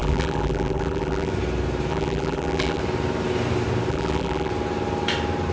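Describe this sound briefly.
Steady mechanical hum of tyre-shop machinery, with a few light clicks while a worn car tyre is worked on its rim on a tyre-changing machine.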